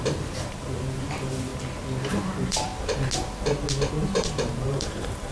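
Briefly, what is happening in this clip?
Suspended metal balls of a ballistic dynamometer striking each other.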